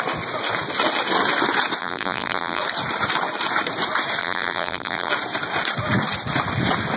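Footsteps and hooves scuffing over straw-strewn dirt as people and cattle move around a pen: an uneven run of small scuffs and crackles over a noisy rustle.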